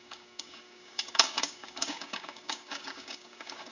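Rapid irregular clicks, taps and crinkles of a plastic soda bottle and small metal fittings being handled as a washer and air blow-gun nozzle are worked into a hole in the bottle's side, the threads not catching.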